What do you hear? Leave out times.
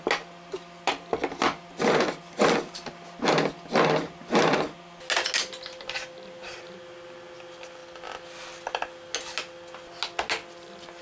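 Wooden dowels and plywood rings knocking together in quick clusters of sharp knocks as the dowels are fitted into the rings.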